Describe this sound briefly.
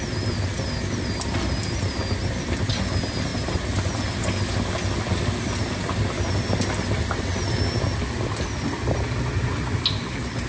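Chicken tenders deep-frying in a pan of hot oil, a steady sizzle and bubbling, with a few sharp clicks of metal tongs against the pan.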